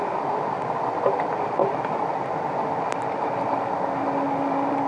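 Electric whine of a Traxxas TRX-4 G500 RC crawler's brushless motor and gearbox at crawling speed as the tyres work over rock and wet leaves. A sharp knock comes near the two-second mark, and a steadier whine sets in toward the end.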